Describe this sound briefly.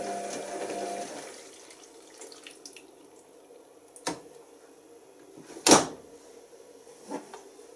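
Tricity Bendix AW1053 washing machine tumbling a wash load.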